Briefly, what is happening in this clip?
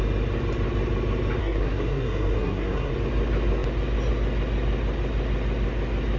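2023 Ford Mustang GT's 5.0-litre V8 running at idle with a steady low rumble as the car creeps forward at walking pace.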